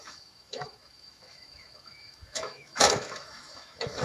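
Crickets trilling in one steady high note, with a few faint clicks and a short, louder scraping rustle about three seconds in.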